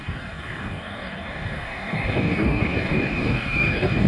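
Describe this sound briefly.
Airbus A320's jet engines spooling up.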